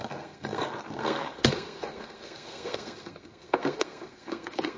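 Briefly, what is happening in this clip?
Cardboard toy box being opened by hand: the card rubs and scrapes, with sharp snaps as the flaps are pulled.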